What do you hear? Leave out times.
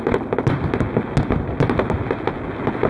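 Fireworks display: aerial shells bursting in rapid, overlapping succession, a dense run of bangs and crackling pops with no pause.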